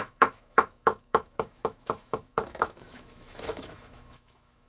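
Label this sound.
hammer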